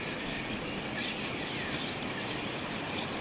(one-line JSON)
{"title": "Kortenbos, Den Haag, Nederland - Starlings gathering", "date": "2013-01-03 18:00:00", "description": "Large group of starlings gather in the trees.\nZoom H2 Internal mics.", "latitude": "52.08", "longitude": "4.31", "altitude": "7", "timezone": "Europe/Amsterdam"}